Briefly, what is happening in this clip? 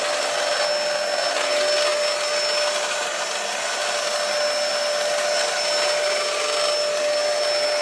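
Bagless upright vacuum cleaner running steadily: a constant rush of air with a steady motor whine.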